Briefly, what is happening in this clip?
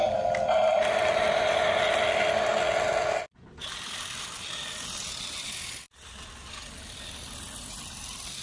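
Small electric motors and plastic gearboxes of RC toy trucks whirring, in short segments that cut off suddenly several times.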